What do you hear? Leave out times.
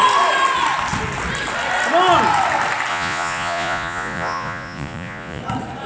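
Basketball bouncing on a wooden gym floor during play, with repeated knocks and voices calling out, echoing in a large hall.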